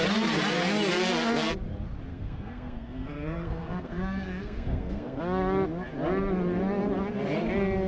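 Motocross bikes racing, their engines revving hard and repeatedly climbing and dropping in pitch through the gears. The sound changes abruptly about one and a half seconds in.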